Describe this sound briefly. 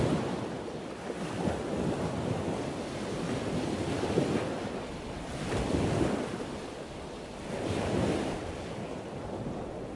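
Wind buffeting the microphone over a choppy sea, with waves splashing; the noise swells and eases in irregular gusts.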